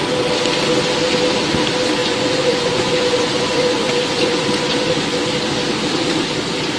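Steady rainfall: an even hiss of rain with scattered small drop ticks, and a faint held tone underneath.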